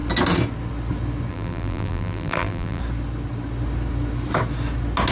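A few scattered sharp clicks and knocks of kitchen utensils being handled on a countertop: a short cluster at the start, a single crisp one midway and a couple near the end, over a steady low hum.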